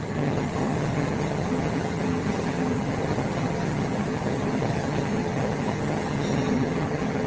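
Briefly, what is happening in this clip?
Steady mechanical hum and rushing noise with one constant mid-pitched tone and a low rumble underneath, unchanging throughout.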